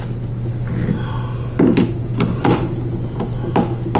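Several faint clicks and taps of a screwdriver bit working in a screw hole of a string trimmer's plastic throttle housing as the screws are tightened. The loudest click comes about two and a half seconds in.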